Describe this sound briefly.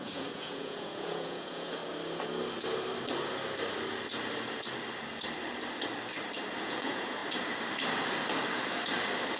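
Footsteps climbing stone stairs.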